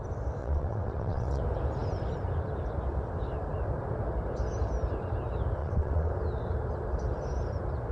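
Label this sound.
bird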